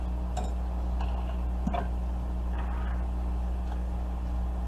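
A few faint, light clinks of a wire whisk against a glass mixing bowl, over a steady low hum.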